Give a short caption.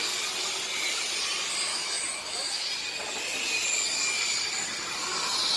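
Radio-controlled model racing trucks running laps on an asphalt track.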